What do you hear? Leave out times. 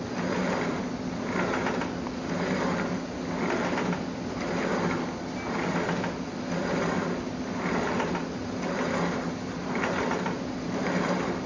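Small electric motors and gearing of a scale motion platform and two model crane arms running continuously, a mechanical whir that swells and fades in an even, repeating rhythm over a steady hum.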